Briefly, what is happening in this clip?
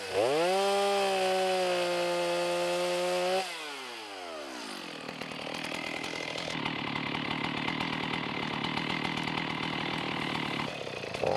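Chainsaw cutting juniper trees.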